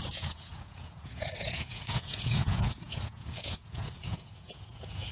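Matted roots of a root-bound cat palm being pulled and torn loose by hand: faint, irregular crackling and scratching.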